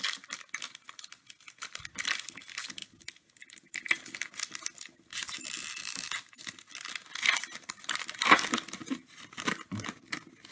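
Plastic wrapper of a trading-card pack crinkling and crackling in the hands as it is torn open. There is one steadier tear lasting about a second, some five seconds in, and loose cards rustle against each other.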